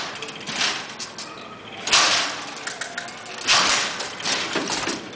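Babbage Difference Engine No. 2, hand-cranked, its metal mechanism rattling and clacking throughout, with three loud clattering surges about two seconds apart as the carries run through the number columns.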